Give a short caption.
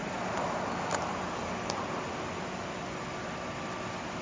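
Steady hum of idling vehicles and street noise.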